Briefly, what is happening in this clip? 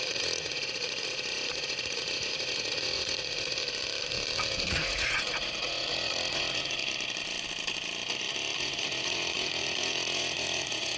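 Homemade 200cc inline-twin Husqvarna ('Husky') engine running steadily on a test stand and spinning a propeller.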